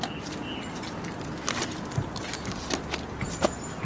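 Scattered scuffs and short knocks of a child climbing down out of a tree onto grass, over a steady outdoor background hiss.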